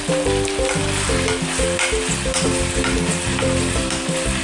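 Sausage and vegetable stir-fry sizzling in sauce in a wok while a wooden spatula stirs it, with repeated scrapes and light taps of the spatula against the pan.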